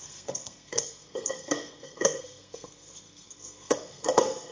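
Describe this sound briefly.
Risen brioche dough punched down and kneaded by hand in a stainless steel pot: irregular thuds and knocks as the dough and hands strike the pot's sides.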